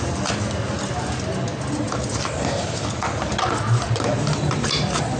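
Scattered light clicks and knocks against a stainless steel pan as butter is put into it, about eight over the few seconds, over a faint background.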